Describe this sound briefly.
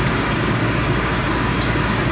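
A steady low background hum with a few faint short clicks.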